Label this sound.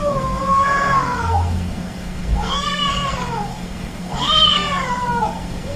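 kitten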